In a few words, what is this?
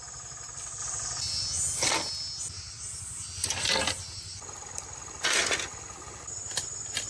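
chopping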